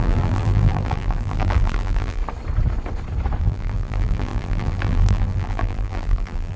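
Mountain bike rolling fast down a dirt singletrack: wind rumbling on the microphone, with tyre noise and scattered rattles and clicks from the bike over bumps, and one sharp click about four and a half seconds in.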